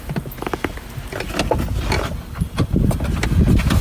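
Fleece clothing rubbing and rustling close against the microphone, louder in the second half, with scattered light clicks from a small ratcheting wrench loosening the radio's 8 mm mounting screws.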